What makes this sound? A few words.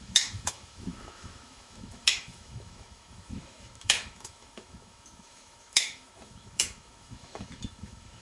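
hoof nippers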